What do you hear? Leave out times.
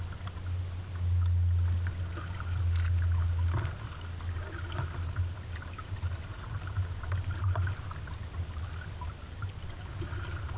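A kayak being paddled on calm water.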